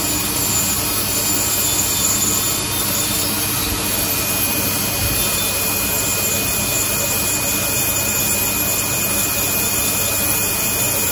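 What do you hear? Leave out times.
Podiatry nail drill with a rotary burr grinding down a thickened ram's-horn toenail, a steady high whine over hiss.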